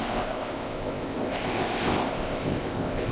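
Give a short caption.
Surf washing onto a sandy shore with wind on the microphone.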